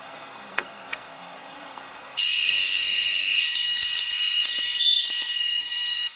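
Lathe tool cutting a thin ring off a spinning brass tube on a metal lathe, squealing high and steady for about four seconds. The squeal starts about two and a half seconds in and cuts off suddenly once the ring parts off.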